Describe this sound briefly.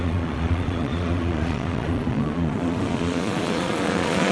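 A pack of winged 410 sprint cars runs past together, their engines rumbling.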